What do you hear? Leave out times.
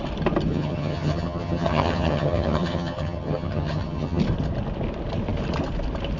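Mountain bike rolling down a dirt trail over dry leaf litter: tyres crunching on leaves and soil, with the frame and drivetrain rattling and clicking over the bumps.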